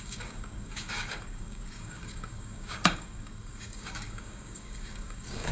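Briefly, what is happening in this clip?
Refrigerant leaking from the capillary tube at a TXV with a faint steady hiss, under scattered handling rustles and clicks from work on the lines.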